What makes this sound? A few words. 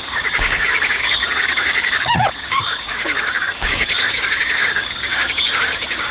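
fly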